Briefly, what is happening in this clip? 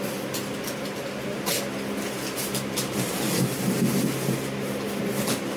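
Utility knife slitting the packing tape on a cardboard box: scattered scrapes and light clicks of the blade and cardboard.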